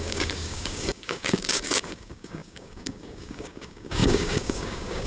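Clear plastic shrink-wrap being torn and peeled off a cardboard laptop box: faint crinkling and tearing in short bursts. A single dull thump about four seconds in as the box is handled.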